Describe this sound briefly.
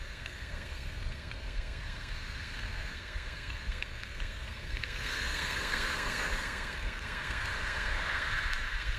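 Wind buffeting the microphone over the wash of surf on a gravel beach.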